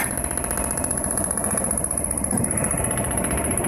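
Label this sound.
laser welder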